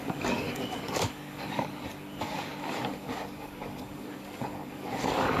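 Cornflour being sucked up through a plastic straw from a cardboard box: scattered small clicks and rustles of the straw and box, with a louder noisy draw a little past five seconds in.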